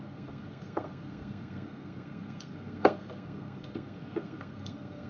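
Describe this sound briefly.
Plastic food containers and a utensil being handled while eating.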